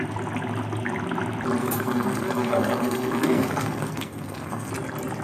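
White-pea and potato curry simmering at a boil, many small bubbles popping and crackling, over a steady low hum. The sound cuts off abruptly near the end.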